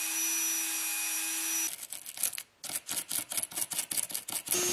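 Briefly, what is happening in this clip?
Handheld rotary tool running with a steady whine as its felt polishing wheel buffs the metal lighter insert.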